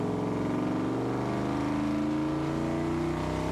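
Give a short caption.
Divco milk truck's engine pulling away and accelerating through a manual gearbox, heard from inside the open cab.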